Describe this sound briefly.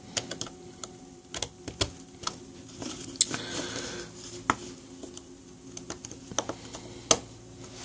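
Scattered light clicks and taps of spring terminal connectors being pushed down into place by hand on a solar charge controller's circuit board in its plastic case.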